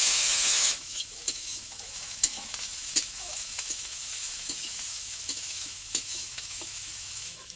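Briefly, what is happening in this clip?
Sliced okra frying in hot oil in a wok.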